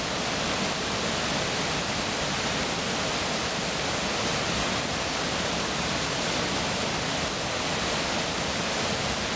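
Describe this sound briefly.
Waterfall on a rainforest creek, a loud, steady rush of falling water.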